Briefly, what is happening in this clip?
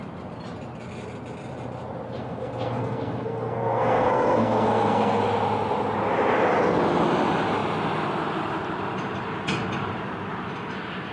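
Double-stack intermodal freight train's well cars rolling past.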